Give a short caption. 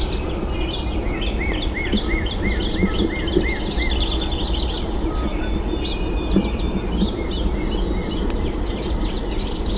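Several songbirds chirping and singing over a steady low background noise.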